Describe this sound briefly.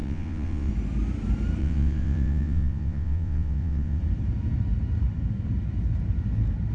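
Boeing 737-800's CFM56-7B turbofan engines heard from inside the cabin.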